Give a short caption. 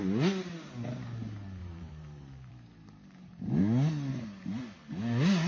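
KTM motocross bike's engine revving hard, its pitch rising and falling with repeated throttle blips and held at high revs.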